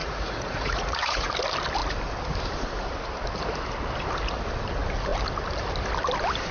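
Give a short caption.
Water lapping and splashing in small, irregular splashes and gurgles over a steady wash of water noise.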